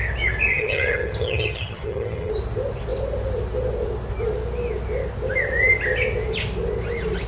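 Songbird singing two short, quick warbling phrases, one right at the start and one about five seconds in, each ending in higher twittering notes.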